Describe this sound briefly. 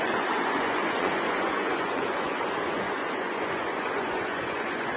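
Small waves washing in shallow surf, a steady rushing noise.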